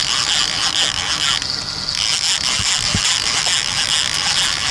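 Heavy fishing reel being cranked against a hooked paddlefish, its gears whirring and clicking, with a short pause about one and a half seconds in. A dull thump a little after three seconds in.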